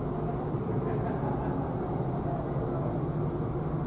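Steady low drone of a large car ferry under way, heard on its open deck, with an even rushing noise over it.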